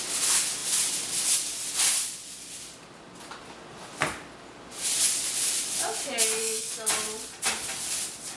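Aluminium foil crinkling and rustling in bursts as it is laid over a baking sheet, with a short lull and a single sharp click about halfway through.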